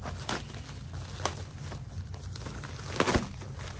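Packaging being handled and opened: a few sharp crinkles and crackles, the loudest a short cluster about three seconds in, over a steady low hum.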